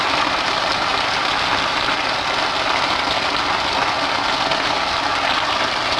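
Diced smoked pork chop, onions and bell peppers frying in oil in a pan, giving a steady sizzle.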